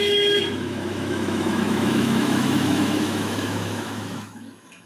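Hand-held degaussing coil energised in front of a CRT television screen: a loud, steady mains hum and buzz that starts suddenly and dies away about four and a half seconds in. The coil is demagnetising the picture tube to clear its colour patches.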